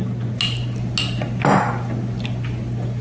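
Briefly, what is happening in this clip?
Metal spoon clinking against a glass mason jar as yogurt is spooned in: a few single clinks and one duller knock.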